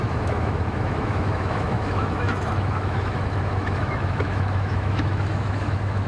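Mercury outboard motor idling steadily as a small bay boat motors slowly through calm water, a low steady hum. Near the end a loud, rapid, rhythmic buzzing rattle starts.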